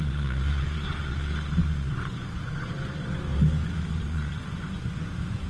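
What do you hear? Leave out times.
Supercharged BMW E92 M3's 4.0-litre V8 running at low speed with a steady low rumble while the car creeps along.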